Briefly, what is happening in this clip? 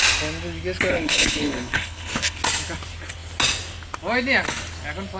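Large butcher's knife chopping beef on a wooden log chopping block.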